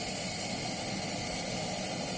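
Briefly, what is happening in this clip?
Steady jet-turbine noise on an airport apron: an even rush with several high, steady whining tones above it.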